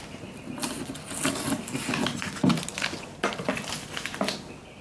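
Shiny metallic gift ribbon being pulled and slid off a wrapped box, crinkling and rustling against the wrapping paper, with a single thump about two and a half seconds in.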